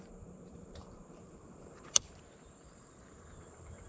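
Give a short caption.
Steady high-pitched insect drone from the surrounding vegetation.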